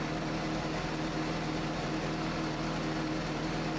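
Suzuki GSX-S750's inline-four engine idling steadily on freshly fitted iridium spark plugs, running smooth and crisp.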